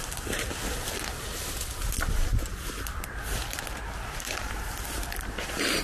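Footsteps through tall grass and weeds, with dry stems crackling and brushing past, and a louder rustle near the end.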